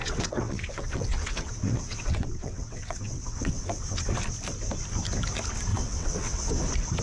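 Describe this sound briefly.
A fibreglass fishing boat running through waves: a heavy low rumble of wind and water on the microphone, broken by irregular knocks and splashes, over a steady high hiss.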